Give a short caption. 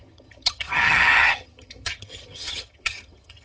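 Steel spoons clinking and scraping on stainless steel plates in short, irregular taps.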